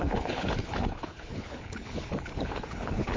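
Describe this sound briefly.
Mountain bike riding fast down a dirt trail. Wind buffets the microphone with a low rumble, the tyres roll over the dirt, and the bike knocks and rattles sharply again and again over bumps.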